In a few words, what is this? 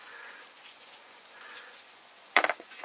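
food handling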